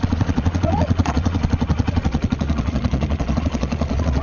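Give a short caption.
ATV (quad bike) engine idling with a fast, even pulsing beat.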